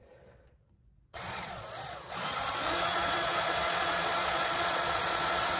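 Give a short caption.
Cordless drill with a 3/32-inch bit drilling a small pilot hole into a motorcycle handlebar held in a vise.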